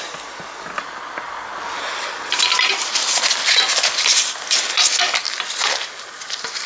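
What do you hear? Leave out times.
Loose bicycle chain and a metal bar clamp being handled and fitted around a bicycle cassette: irregular metallic clinks and rattles.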